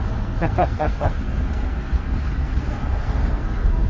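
A steady low outdoor rumble with a few short, distant voice-like calls about a second in.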